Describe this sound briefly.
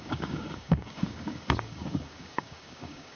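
Irregular rustling, snapping and crackling of dry brush and grass, with low thumps, as someone pushes through vegetation on foot.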